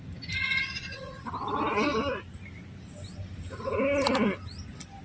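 Sheep bleating, three calls a second or two apart.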